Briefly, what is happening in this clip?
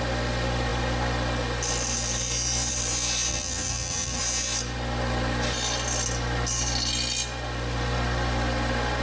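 Bench grinder running with a steady motor hum while a cut aluminum strip is pressed against the spinning wheel in several grinding passes.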